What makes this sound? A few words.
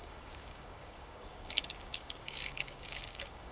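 spark plug wire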